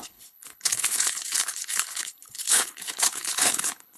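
Foil wrapper of a Topps Chrome trading-card pack crinkling and crackling as it is handled and torn open, after a few light clicks in the first second.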